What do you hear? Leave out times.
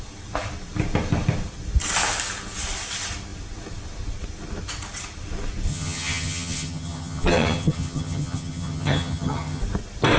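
Hands working a sheet of pastry dough on a wooden board: soft rubbing swishes, with a few sharp knocks on the wood.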